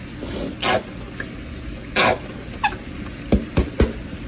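Handling noise from a plastic ketchup bottle being squeezed over a skillet of ground beef: two short hissy, sputtering bursts, then three sharp clicks close together near the end.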